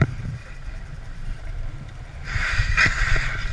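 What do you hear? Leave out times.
Skis carving turns on hard, icy snow: three rasping scrapes of the edges, one per turn, the third the loudest, over a steady low rumble of wind on the helmet camera's microphone.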